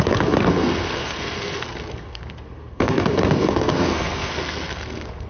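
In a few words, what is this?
fireworks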